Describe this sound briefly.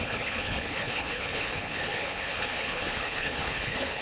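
WD Austerity 2-8-0 steam locomotive No. 90733 pulling away and passing close: a loud, steady rush of escaping steam and running noise with no distinct exhaust beats.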